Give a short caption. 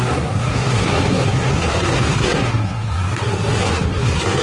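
Several demolition derby cars' engines running together, revving up and down as the cars reverse and charge on the dirt.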